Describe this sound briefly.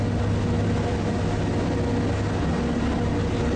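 Swiss-built diesel rack railcar of the Pikes Peak cog railway running as it climbs, heard from inside the passenger cabin: a loud, steady drone with a deep hum and a few fainter steady tones above it.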